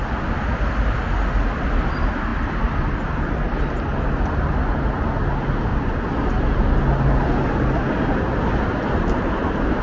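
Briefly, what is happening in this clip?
Street traffic noise: a steady rumble of passing road vehicles.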